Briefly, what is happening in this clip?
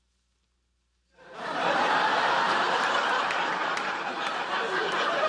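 Studio audience laughing.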